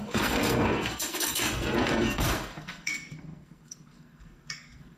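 Shrimp sizzling in a skillet for about two and a half seconds, with crackling and a sharp clack near the end. Then a few light metal clinks of a fork stirring in the pan.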